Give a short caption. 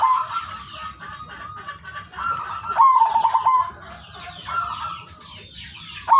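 Male zebra dove cooing.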